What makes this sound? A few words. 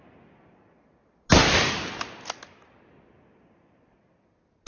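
rifle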